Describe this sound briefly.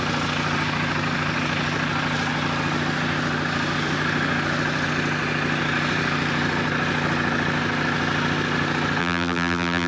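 Gas pressure washer's small engine running steadily, with the hiss of its water jet spraying the four-wheeler.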